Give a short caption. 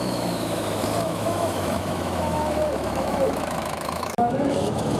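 Diesel farm tractor engine under full load pulling a sled.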